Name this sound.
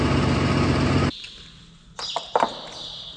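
tractor engine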